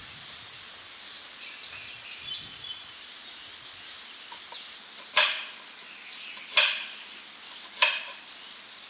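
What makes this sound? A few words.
cooking utensils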